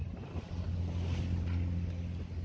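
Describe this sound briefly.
Steady drone of the wooden motor vessel's engine, with wind and waves splashing at the bow.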